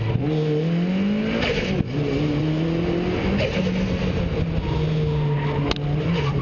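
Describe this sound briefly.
Toyota Celica GT-Four's turbocharged four-cylinder engine, heard close from the front wing outside the car, revving up and dropping back again and again as the car is driven through the gears.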